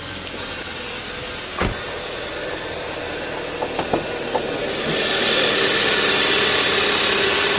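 A 2014 Hyundai Sonata's 2.4-litre GDI four-cylinder engine idling, with a single thump about two seconds in and a few light clicks near four seconds. About five seconds in, the idle turns clearly louder and fuller as the hood is raised over the engine.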